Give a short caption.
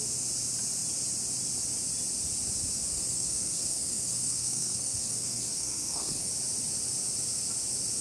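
Steady, high-pitched drone of a chorus of summer cicadas.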